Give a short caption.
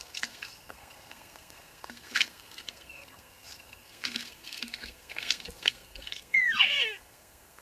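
Elk calling.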